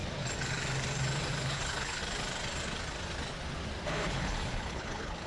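Road traffic heard from inside a moving taxi: its engine running under a steady street rumble, with a brief louder surge about three and a half seconds in.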